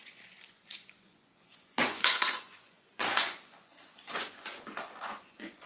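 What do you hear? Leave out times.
Clatter and rustling from a makeup pouch being opened and rummaged through on a desk, its brushes and compacts knocking about.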